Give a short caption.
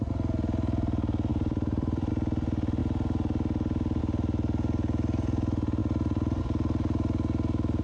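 Enduro dirt bike engine idling steadily close by.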